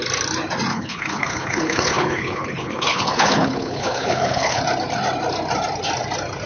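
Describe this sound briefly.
Mahindra tractor's diesel engine running under load as it pulls its trolley through mud and sand, with a JCB 3DX backhoe loader working close by.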